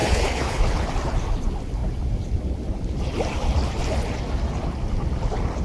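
Wind rumbling on the microphone over waves washing in, with two swells of hissing surf, the second about two and a half seconds in.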